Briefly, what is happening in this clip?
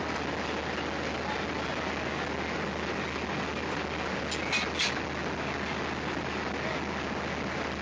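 Diesel locomotive engine idling with a steady low drone.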